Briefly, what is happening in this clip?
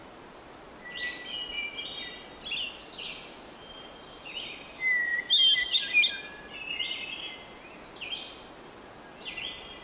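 Hermit thrush singing.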